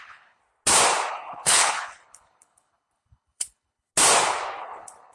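Semi-automatic pistol fired five times at an uneven pace, the last shot right at the end, each sharp crack trailing off in about a second of echo. A short click sounds between the third and fourth shots.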